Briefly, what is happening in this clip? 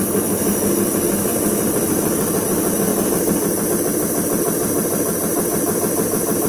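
Siemens iQ WIQ1430 front-loading washing machine running a spin-only cycle with a wet load of towels: a steady motor and drum hum with no break.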